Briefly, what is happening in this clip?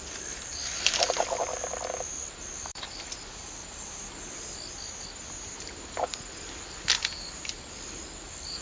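Insects chirping in a steady run of short, evenly repeated high-pitched pulses, with now and then a splash and slosh of shallow stream water as hands search the streambed for water snails.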